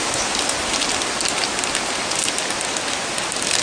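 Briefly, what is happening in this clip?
Light clicks and crinkles of a small seasoning packet and a metal spoon being handled, as ground pepper is shaken onto the spoon, over a steady hiss.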